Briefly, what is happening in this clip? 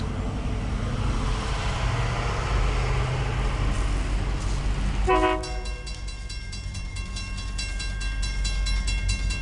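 Freight train's diesel locomotives approaching, their engines a low steady rumble, while the lead locomotive blows its air horn, several notes sounding together.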